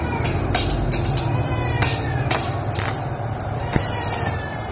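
ZiziWeld ARC 2500 mini inverter stick welder striking and holding an arc on a steel tube: irregular crackling and sputtering, loudest about two to four seconds in, over a low hum.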